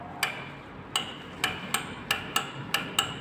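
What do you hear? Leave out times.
Metal push button on a KMZ elevator landing call panel clicking as it is pressed over and over.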